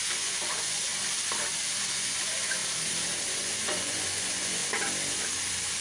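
Raw chicken gizzards frying and sizzling steadily in hot oil in a metal wok, with a wooden spatula knocking and scraping against the pan a few times as they are stirred.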